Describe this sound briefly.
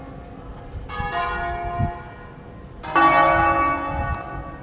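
The seven-bell ring of Cremona Cathedral, tuned in A-flat major, ringing in concert from the Torrazzo.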